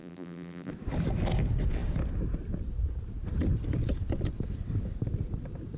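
Wind buffeting the microphone on a kayak as a low rumble that comes in about half a second in. A few sharp knocks and clicks follow, a quick cluster of them around the middle.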